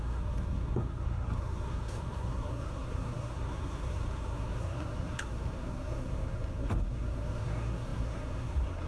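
Pontiac Solstice four-cylinder engine idling with a steady low hum, with a car door shutting once about six and a half seconds in, the loudest sound, and a few lighter clicks around it.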